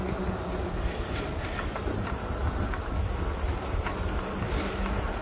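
Steady high chirring of insects in the surrounding trees and grass, under a low rumble of wind on the microphone from riding along on an e-bike.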